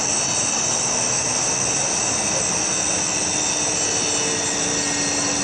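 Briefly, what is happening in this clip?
Crickets chirping steadily while the FMS Firefly's electric motor and propeller drone overhead.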